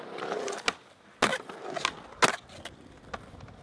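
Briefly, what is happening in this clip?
Skateboards on a concrete skatepark: wheels rolling.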